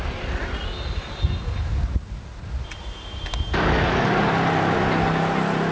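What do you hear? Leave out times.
Outdoor road traffic: vehicle engines running and passing, with indistinct voices mixed in. The sound changes abruptly several times.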